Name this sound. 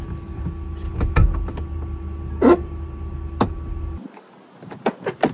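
person moving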